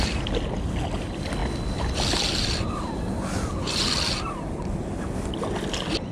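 Wind rumbling on the microphone while a hooked fish is wound in on a Shimano Stradic 2500 spinning reel, with faint ticks from the reel and two short hissing swishes about two and four seconds in.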